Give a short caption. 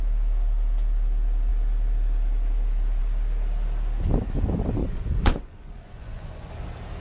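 1986 Mazda B2000's 2.0-litre inline-four idling, a steady low hum heard inside the cab.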